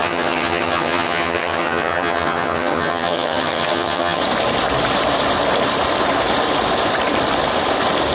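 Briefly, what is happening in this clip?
Steady rushing of water from a fish pond being drained.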